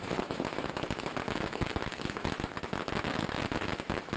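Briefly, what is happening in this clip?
Firecrackers going off in rapid succession: a dense, unbroken run of sharp bangs and pops.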